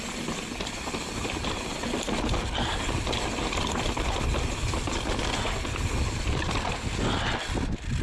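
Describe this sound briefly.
Mountain bike descending a rough trail: wind rumbling on the microphone, tyres running over the dirt, and the bike rattling and knocking over bumps, with two brief easings.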